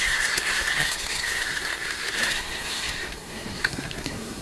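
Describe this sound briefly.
Spinning reel being wound by hand, its gears whirring in about three pulses with fine clicking.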